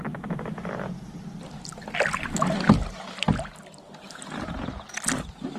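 Kayak paddle strokes: the blade splashing and dripping in the water, with a few soft knocks, the loudest about two to three and a half seconds in.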